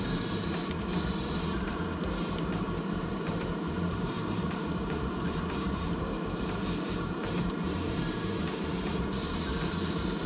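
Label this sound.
airbrush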